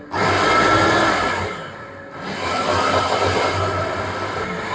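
Electric stainless-steel food chopper running, blending tomato and other ingredients into a smooth paste. The motor noise dips briefly about two seconds in, then runs on steadily.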